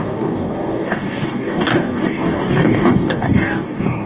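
A sharp click about two seconds in, with a few smaller ticks, from a golf cart being boarded and made ready to drive. Faint voices sit in the background.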